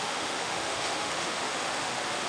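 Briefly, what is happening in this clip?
Heavy rain pouring steadily, an even hiss.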